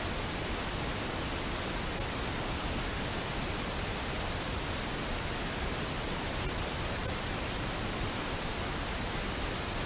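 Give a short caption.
Steady, unchanging noise track, an even hiss spread across all pitches with no tones or events in it.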